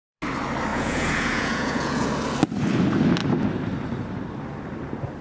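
Firework rocket from a consumer rocket pack: a hissing whoosh as it climbs, starting abruptly about half a second in, then one sharp bang about two and a half seconds in as the shell bursts, followed by a low rumbling echo with a few faint pops from the falling stars.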